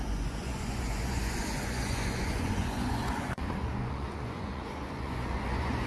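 Steady outdoor traffic noise, a low even rumble of road vehicles, with a brief break about three and a half seconds in.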